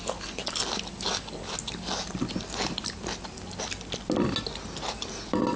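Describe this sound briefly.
Two people biting into and chewing hard, sour unripe green cherry plums (alcha), with irregular crisp crunches and a few louder bites.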